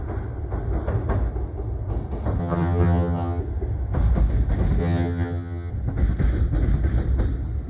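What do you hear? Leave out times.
Kintetsu Ikoma Line electric train passing close by, its wheels clacking in a series of loud knocks over the rail joints above a heavy rumble.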